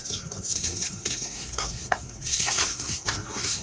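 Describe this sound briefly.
Hands crumbling and rubbing dry red sand close to a clip-on microphone: gritty rustling dotted with many small, sharp crunches and crackles.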